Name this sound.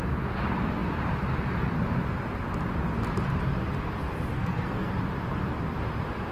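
jet airliner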